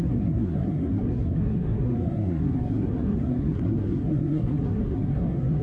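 Steady cabin noise inside an Airbus A320-214, its CFM56-5B engines and the airflow making an even low rush with a steady tone running through it.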